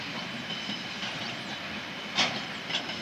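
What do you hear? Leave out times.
Freight train wagons rolling past: a steady rumble and rattle of wheels on rails.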